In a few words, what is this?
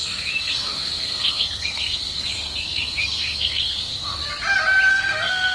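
rooster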